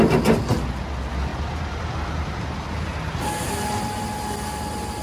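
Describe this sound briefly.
Heavy motor vehicle engines running.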